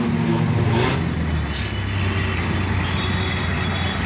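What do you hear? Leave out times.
Street traffic noise: auto-rickshaw and motor-scooter engines running past, with a few short horn toots.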